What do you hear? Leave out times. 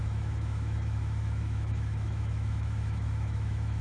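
Cessna 180 Skywagon's six-cylinder Continental O-470 engine and propeller droning steadily in cruise flight, heard from inside the cockpit.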